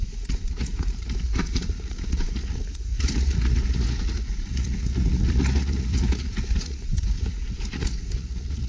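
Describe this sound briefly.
Trek Slash full-suspension mountain bike descending a rough, sloppy trail: a steady rumble of tyres and wind on the camera microphone, with frequent sharp clicks and rattles from the bike over bumps.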